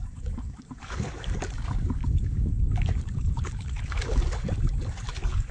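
Water splashing and sloshing beside a kayak as a landed tarpon is held in the water and revived for release, starting about half a second in, over a steady rumble of wind on the microphone.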